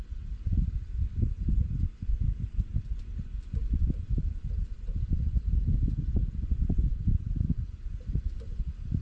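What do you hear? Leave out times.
Wind buffeting the camera microphone on a moving boat.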